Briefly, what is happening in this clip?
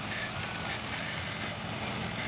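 Survival Research Labs' Big Arm machine, its engine running steadily under load as it drives the hydraulic arm, with scattered metallic clanks as the steel frame swung on its cable strikes the ground.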